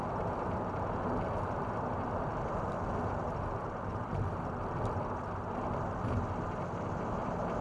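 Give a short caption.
Cadillac CTS-V's supercharged V8 heard from inside the car while cruising at highway speed: a steady low engine drone under continuous tyre and road noise.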